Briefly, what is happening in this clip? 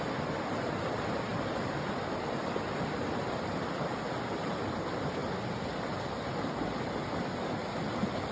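Creek water rushing over rocks and small cascades of whitewater: a steady, unbroken rush.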